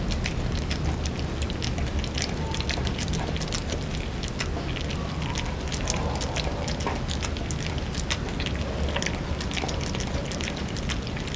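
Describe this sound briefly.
A dog gnawing a frozen raw pig's foot: an irregular stream of small clicks and scrapes of teeth on hard frozen bone and skin.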